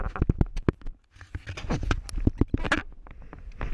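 A rapid, irregular series of sharp knocks and slaps against a boat's side at the waterline, with a short break about a second in, as a large shark is held against the hull.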